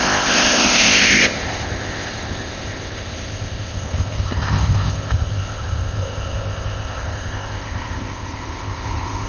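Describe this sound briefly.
Traffic passing close.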